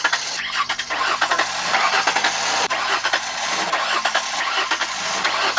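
Truck starter motor cranking the engine while it is powered by a small 1300 mAh LiPo drone battery, with the truck's own battery disconnected. It sounds like several short cranking clips spliced back to back, starting abruptly.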